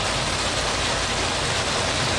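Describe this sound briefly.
Hot oil in a commercial deep fryer bubbling and sizzling steadily around whole chickens.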